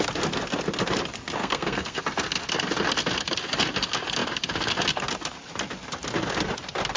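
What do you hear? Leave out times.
Hail and wind on open ground.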